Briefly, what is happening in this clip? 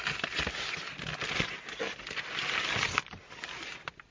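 Rustling and shuffling of a sleeping bag and inflatable sleeping mat being moved about, with scattered knocks and clicks.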